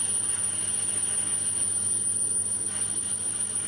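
Small bench metal lathe running while parting off a small workpiece held in an ER collet: a steady motor hum under a constant high-pitched whine.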